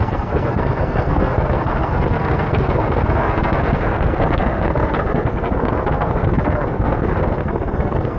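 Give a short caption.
Suzuki Gixxer SF's single-cylinder engine running at low town speed, with wind buffeting and crackling on the bike-mounted microphone.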